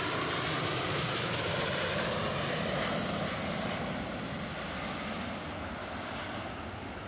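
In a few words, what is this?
jet airliner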